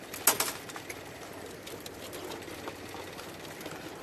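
Dungeness crabs and crabbing gear being handled: one sharp click or knock about half a second in, then a few light clicks over a steady low background.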